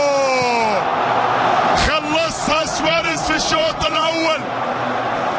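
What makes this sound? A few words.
commentator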